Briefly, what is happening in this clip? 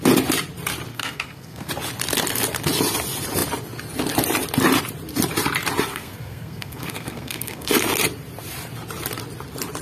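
Cardboard parcel being unpacked by hand: packing tape torn and crumpled paper wrapping rustled and pulled, in irregular bursts of crinkling and tearing.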